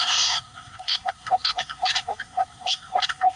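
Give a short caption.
Recorded bittern calls used as a night-netting lure (cò lép and cò lửa, the cinnamon bittern): many short, sharp calls repeated at uneven intervals.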